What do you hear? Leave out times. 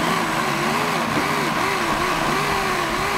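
Husqvarna battery-powered chainsaw cutting through a stack of 4x4 lumber. Its motor pitch wavers up and down as the chain works through the wood, over a steady hiss.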